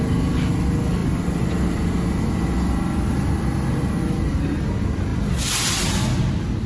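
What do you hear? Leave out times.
R46 subway train standing in the station with its doors open, giving a steady low hum and rumble.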